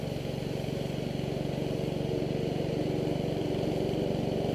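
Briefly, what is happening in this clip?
A 48-inch Sweepster walk-behind power sweeper's 5.5 hp Honda single-cylinder engine running steadily, growing louder throughout as the machine moves closer.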